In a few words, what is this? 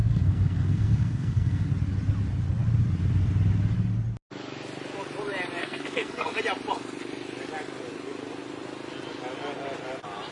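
voices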